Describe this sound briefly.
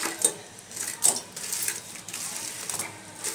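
A metal spoon clinking and scraping against a plate as fried urad dal fritters are pushed off it and drop into sugar syrup in a metal pan.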